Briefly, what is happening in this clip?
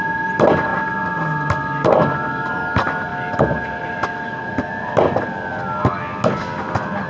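Soccer balls being kicked and thudding against wooden rebound boards.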